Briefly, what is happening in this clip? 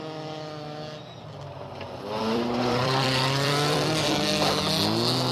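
Petrol-engined sedan race cars on a dirt circuit, one after another, their engines revving hard and dropping back as they power through a corner. The engine pitch climbs and falls again and again, with several loud passes.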